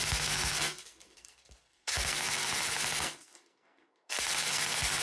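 Delta Armory Bravo ETU Silent Ops M4 airsoft electric gun (AEG) firing three full-auto bursts of about a second each, about 12.5 rounds a second on a 7.4 V LiPo battery, the gearbox cycling and BBs firing into a chronograph.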